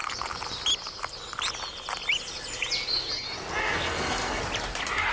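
A hatching chick peeping in short, high chirps, with a few faint taps. A soft rushing swell rises near the end.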